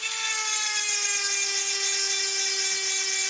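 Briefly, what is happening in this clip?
Dremel rotary tool with a small grinding stone sharpening chainsaw chain cutters: a steady high motor whine with a gritty grinding hiss as the stone takes metal off the teeth.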